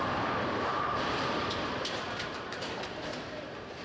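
Bowling ball rolling down the lane, a steady rumble over the din of a busy bowling alley, with a few faint clicks.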